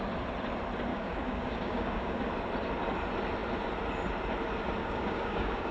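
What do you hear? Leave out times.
High Speed Train with Class 43 diesel power cars running past: a steady engine drone over wheel and rail noise that slowly grows louder as the train draws nearer.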